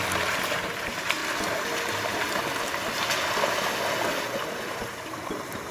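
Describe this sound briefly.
Honda Ridgeline TrailSport pickup driving through muddy puddles, its tyres splashing and sloshing water.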